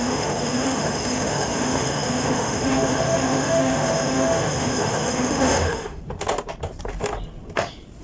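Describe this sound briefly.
Stand mixer motor running as its beater creams butter and powdered sugar in a stainless steel bowl, with a steady whine. It runs at low speed.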